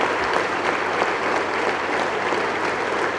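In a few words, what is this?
applause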